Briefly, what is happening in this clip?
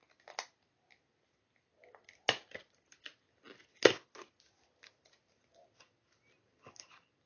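Fingers prying at and handling a stuck clear plastic palette case.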